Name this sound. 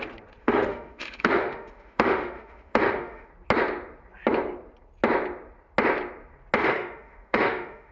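hammer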